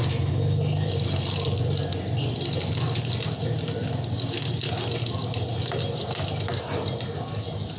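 Small folded paper stars poured from a plastic jar, pattering into a tub of water, with a few sharper clicks near the end.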